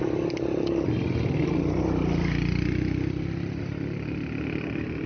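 A motorcycle passing close by, its engine getting louder to a peak about one and a half to two and a half seconds in and then fading away.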